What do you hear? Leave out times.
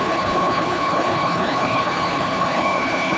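Creality Ender-3 3D printer printing, its fans giving a steady hum. Over the hum the stepper motors whine in short tones that rise, hold and fall as the print head moves.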